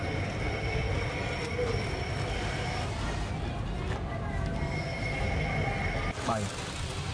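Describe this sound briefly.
Small DC motor of a homemade toy truck running with a steady high whine, its bottle-cap wheels rolling on a wooden floor.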